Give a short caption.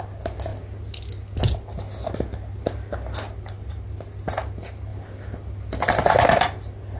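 A small cardboard puzzle box being handled and opened by hand: scattered light taps and clicks.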